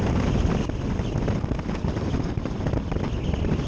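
Motorcycle riding at speed: a steady low engine rumble under wind buffeting the microphone, broken by a dense, irregular crackle of pops.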